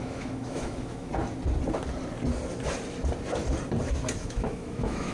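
Scattered light knocks, clicks and soft thumps of hands and kitchenware being handled, about a dozen separate strokes with no steady rhythm.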